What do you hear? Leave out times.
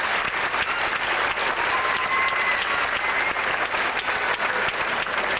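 Theatre audience applauding steadily, a dense unbroken clapping.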